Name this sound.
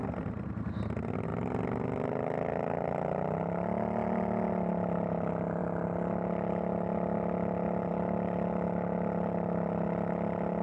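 ATV engine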